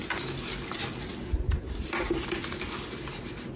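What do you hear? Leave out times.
Scratching and rustling of a motorcycle helmet's fabric liner being handled and pulled against the hard shell.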